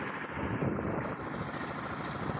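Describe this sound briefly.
Concrete mixer's engine running steadily, with occasional knocks and clanks over it.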